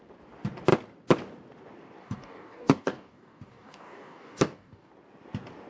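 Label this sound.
fireworks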